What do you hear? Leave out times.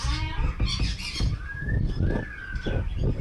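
Birds chirping over and over, short calls mixed with quick trilled ones.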